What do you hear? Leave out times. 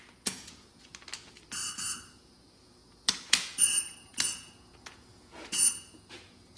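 Hand tools and metal parts clinking and knocking as they are handled: a run of short, sharp, irregular clicks, some with a brief metallic ring.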